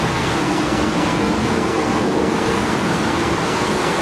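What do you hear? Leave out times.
Jet engines of a Boeing 737 climbing out overhead.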